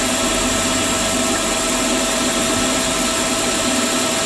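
Milling machine running steadily, a constant motor hum with a thin high whine above it and no cutting.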